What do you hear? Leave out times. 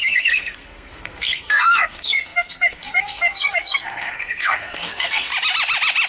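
Javan myna calling: fast runs of short chattering notes broken by a few loud, slurred squawks. It is the calling of a myna in breeding condition, wanting to mate.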